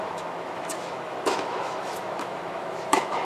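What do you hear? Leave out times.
Tennis rally.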